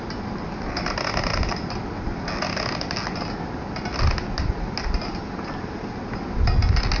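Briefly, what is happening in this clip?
Hot glue gun's trigger squeezed in several short bursts, its feed mechanism clicking and ratcheting as it pushes the glue stick through. There are a few low knocks of handling against the table.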